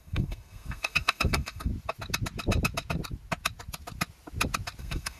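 A hatchet's back pounding the top of a wooden tree stake, a quick run of sharp knocks, several a second, driving the stake into the ground.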